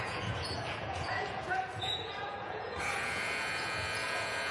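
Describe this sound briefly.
Basketball dribbling and knocking on a hardwood gym floor under crowd chatter.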